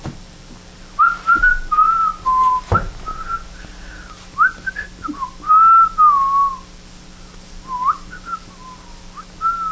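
A person whistling a tune softly in short phrases that glide up and down, with a couple of light clicks.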